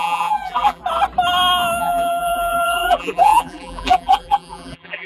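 A young child screaming in fright while a goose chases them: a short scream, then one long level-pitched scream held nearly two seconds. Several short sharp sounds follow.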